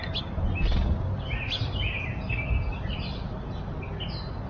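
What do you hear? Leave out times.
Small backyard songbirds chirping in many short, quick calls throughout, over a steady low background rumble.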